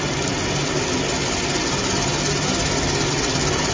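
Laser engraving machine running mid-job as it marks a rifle handguard, giving a steady mechanical hum with a low drone.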